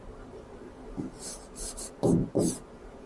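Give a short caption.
Writing on a blackboard.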